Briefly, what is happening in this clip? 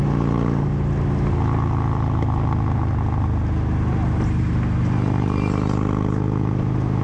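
Motorcycle engine running steadily at cruising speed with wind rush, heard from a camera on the moving bike.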